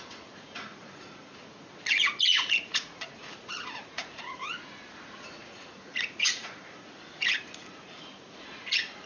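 Budgerigars giving short, harsh chirps and squawks. The loudest burst comes about two seconds in, followed by a few quick sliding chirps, then single calls spaced a second or two apart toward the end.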